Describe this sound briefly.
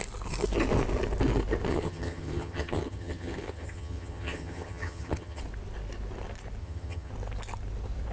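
Close-up eating sounds of a person eating spicy beef and rice by hand: wet chewing and small mouth clicks throughout.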